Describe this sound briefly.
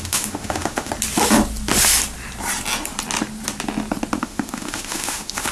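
Clear adhesive tape being peeled off a cardboard box.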